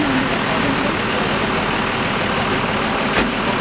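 The diesel engine of a minibus stuck with its front wheel in a roadside ditch, running steadily. There is a single sharp click about three and a half seconds in.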